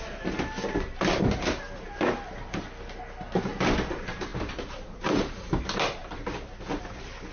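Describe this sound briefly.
Cardboard hobby boxes of trading cards being shuffled and slid around on a table, with irregular knocks and scrapes as the boxes bump and drop against each other.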